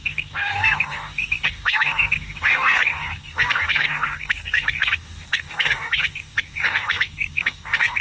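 Common quail calling over and over in quick, rasping bursts of short notes, with a steady low hum beneath.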